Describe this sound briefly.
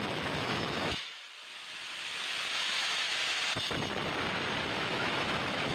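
Handheld power cutter, an angle grinder type, running hard as it cuts ceramic floor tiles, a loud, steady, harsh noise.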